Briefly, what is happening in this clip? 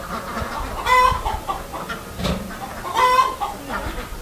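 Chickens clucking.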